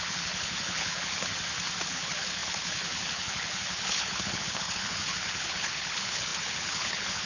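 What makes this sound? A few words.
hiss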